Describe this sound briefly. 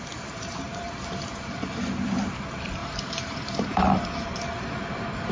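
A wooden spoon stirs a thick yogurt-based mango curry in a clay pot, making soft wet sloshing sounds.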